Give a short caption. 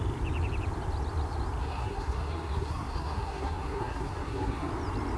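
Steady low rumble of a departing Boeing 737-800's CFM56 jet engines as it climbs away, with birds chirping and trilling over it, including a couple of quick rattling trills.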